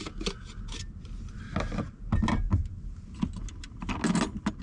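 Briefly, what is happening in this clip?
Clinks, taps and scrapes of Jetboil camp stove gear being handled and fitted together: the cooking cup and burner are worked onto the gas canister. The sounds come as separate short knocks scattered throughout.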